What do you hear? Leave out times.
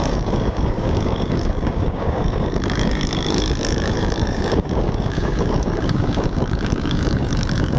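Steady wind rush buffeting the microphone of a scooter riding at speed, mixed with the scooter's engine running.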